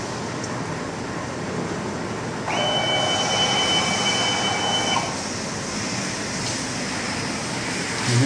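Mini UV flatbed printer at work, with a steady machine hum. About three seconds in, a louder motor whine with a steady high tone starts abruptly and runs for about two and a half seconds while the print bed feeds forward, then stops.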